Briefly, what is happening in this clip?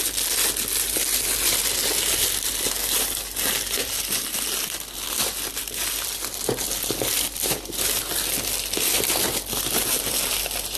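A taped black plastic bag wrapping crinkling and tearing as hands pull it open off a parcel, a dense rustle full of small crackles.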